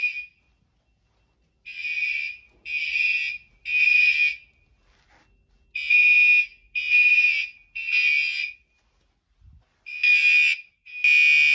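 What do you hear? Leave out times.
Fire alarm horn strobes sounding the temporal-3 evacuation pattern.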